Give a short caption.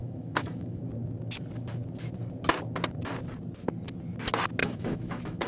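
Valchromat panels slid and rubbed against each other and the bench as they are fitted together, with a few knocks.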